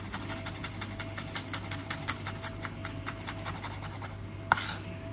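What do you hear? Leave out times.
Chef's knife mincing garlic on a wooden cutting board: quick, light taps of the blade on the board, with a few sharper knocks.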